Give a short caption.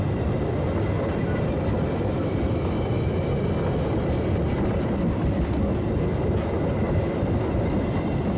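Diesel-hauled passenger train passing close by.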